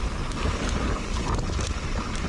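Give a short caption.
Wind buffeting the microphone over the rumble of a mountain bike riding down a dirt trail, with many small knocks and rattles from the tyres and bike over the rough ground.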